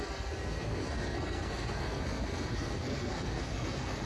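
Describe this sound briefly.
CSX freight train cars rolling across a steel truss bridge: a steady, heavy rumble of wheels on rails and bridge steel.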